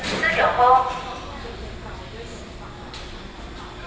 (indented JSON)
{
  "title": "竹南火車站, Zhunan Township - in the station platform",
  "date": "2017-03-09 15:20:00",
  "description": "in the station platform, Station information broadcast, The train passes by",
  "latitude": "24.69",
  "longitude": "120.88",
  "altitude": "8",
  "timezone": "Asia/Taipei"
}